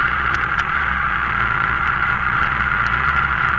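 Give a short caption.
Onboard sound of a Swissauto 250 four-stroke kart engine.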